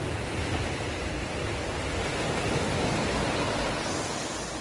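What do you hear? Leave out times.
A van ploughing through deep floodwater at a ford, its bow wave rushing and splashing, with its engine running low underneath.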